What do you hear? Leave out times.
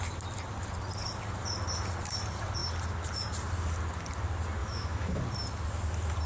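Vervet monkeys chewing and handling food, heard as scattered small clicks and crunches.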